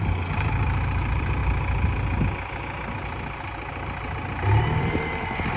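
JCB 3DX backhoe loader's diesel engine running steadily while the backhoe arm works. It eases off a little in the middle and grows louder again near the end.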